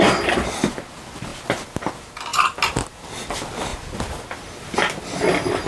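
Irregular small clicks, taps and scrapes of parts and tools being handled on a workbench.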